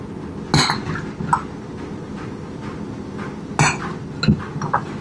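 A spoon clinking against a glass mixing bowl and a muffin tin while scooping filling: two sharp clinks, about half a second in and about three and a half seconds in, each followed by a few lighter taps.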